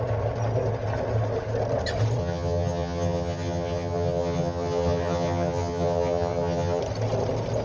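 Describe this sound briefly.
Niemeyer RS 640 twin-rotor hay rake at work behind a Deutz Agrotron 120 tractor: the rotors and tine arms turning with a steady mechanical rattle and the tines sweeping through cut grass, over the tractor's diesel engine running steadily. A few sharp clicks stand out now and then.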